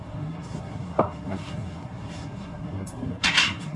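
Restaurant kitchen background: a steady low hum with a few short knocks and clatters of kitchenware. The loudest clatter comes about three and a half seconds in.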